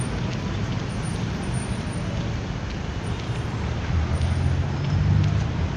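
Steady street traffic noise, with a vehicle's engine rumbling louder for a couple of seconds near the end.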